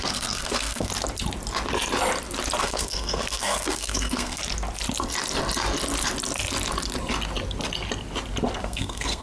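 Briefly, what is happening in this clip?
Close-miked chewing and mouth sounds of a person eating spicy kimchi tuna rice, made up of many small, irregular clicks and crackles.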